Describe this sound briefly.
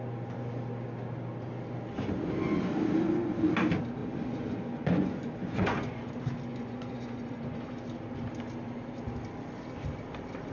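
Clunks and clicks from a 1970 Wurlitzer Statesman jukebox cabinet being handled and opened up, over a steady hum.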